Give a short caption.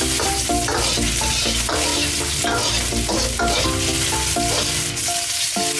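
Sliced onion and garlic sizzling in hot oil in a wok.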